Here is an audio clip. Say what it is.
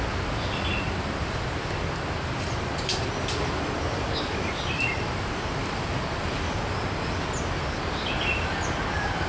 Soundscapes > Urban
ambiance with distant traffic jogging track 02
A recording of the ambiance on the jogging track area of Diponegoro University. Recorded relatively deep into the park, sounds of nature, wind, running water, and distant vehicles can be heard.
jogging, vehicle, distant, park, soundscape, urban, track